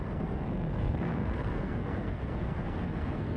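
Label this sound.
wind noise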